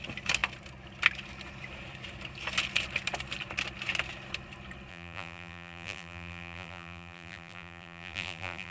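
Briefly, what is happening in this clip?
Scattered clicks, knocks and small splashes from handling a wire-mesh fish trap (bobo) alongside an outrigger boat, over a steady low hum.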